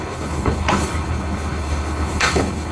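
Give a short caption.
A paper carrier bag and a cardboard box being handled: rustling and scraping, with a few sharp knocks.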